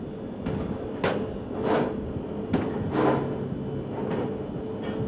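Spoon scraping and swishing around a copper saucepan in soft, irregular strokes, about one a second, as beaten egg whites are folded into an egg mixture.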